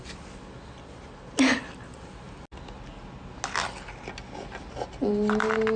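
A plastic instant-noodle bowl is handled and turned over onto a wooden plate, giving light clicks and knocks as the noodles drop out. There is a sharp loud knock about a second in. Near the end a steady droning tone lasts about a second.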